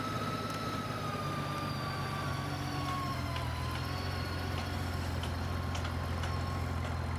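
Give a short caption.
Honda Gold Wing GL1800's flat-six engine idling smoothly and steadily.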